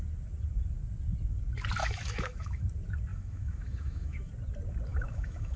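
Water splashing briefly about one and a half seconds in as a man wades and works a gill net in a muddy stream, with smaller splashes and drips after it, over a steady low rumble.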